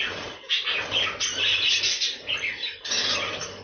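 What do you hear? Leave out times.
A flock of budgerigars chattering and chirping continuously in a dense, overlapping warble, with wings fluttering now and then as birds fly between perches.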